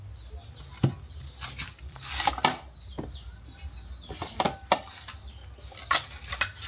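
Irregular knocks and clatters from cooking utensils and containers being handled, about a dozen short sharp strokes spread unevenly over a low steady background hum.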